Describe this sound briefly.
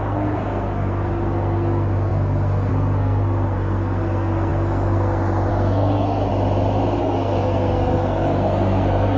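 Skid steer loader's engine running steadily while it carries a stack of lumber slabs on its forks.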